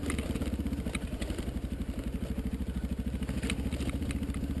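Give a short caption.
Dirt bike engine under way.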